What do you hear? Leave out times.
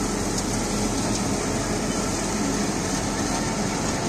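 Mahindra YUVO 575 DI tractor's four-cylinder diesel engine running steadily under load, driving a sugarcane trash cutter that shreds the cane trash, a dense, steady mechanical noise.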